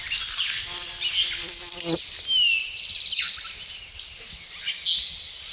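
A flying insect buzzing close by for about two seconds, one steady pitch that cuts off suddenly. Short high bird calls follow, over a constant rustle of grass.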